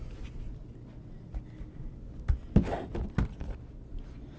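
Handling noise as the camera is gripped and moved to a new position: a few knocks and rubbing thumps, the loudest cluster about three seconds in.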